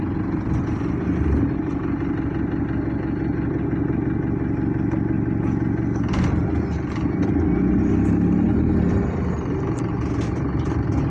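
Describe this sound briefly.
Bus engine heard from inside the bus, running steadily while the bus moves.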